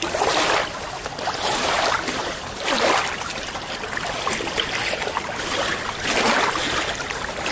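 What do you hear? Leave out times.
Underwater water noise recorded by a moving camera.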